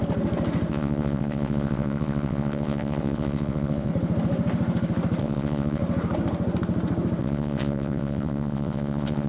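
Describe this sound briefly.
Small engine of a ride-on backyard railroad locomotive running steadily as the train rolls along the track, with a few sharp clicks from the cars on the rails.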